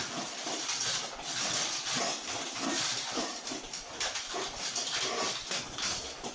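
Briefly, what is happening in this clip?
Two dogs, an English cocker spaniel and a border collie, eating from metal bowls: irregular chewing and crunching with clicks and clatters against the bowls.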